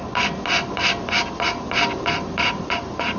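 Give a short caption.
Hand scraper with a carbide blade scraping turcite slideway strips on a milling machine saddle.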